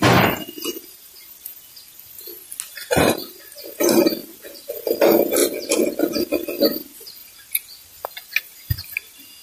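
Scattered light metallic clicks and a dull knock from hand tools and metal parts as a technician fits a cam-setting tool to the reciprocator mechanism of an embroidery machine head.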